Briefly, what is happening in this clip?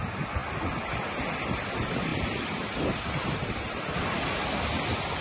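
Small ocean waves breaking and washing up a sandy beach in a steady hiss, with wind buffeting the microphone in low rumbles.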